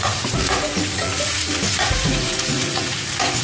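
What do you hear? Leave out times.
Boiled potato pieces being stir-fried in hot oil with cumin and green chillies in a steel kadhai: a steady sizzle, with several sharp clinks of the steel spoon against the pan as they are turned.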